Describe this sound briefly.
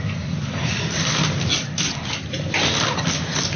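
Knife scraping the scales off a whole fish on a board.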